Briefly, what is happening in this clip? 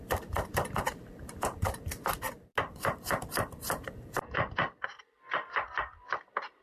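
Kitchen knife slicing fish cake, onion and garlic on a cutting board.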